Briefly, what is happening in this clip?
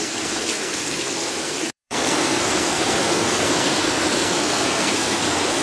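Steady rain falling on trees and foliage, an even hiss. It jumps in level at several cuts between clips.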